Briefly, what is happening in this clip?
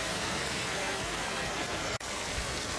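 Heavy rain falling steadily on a road and roadside vegetation, a dense, even hiss.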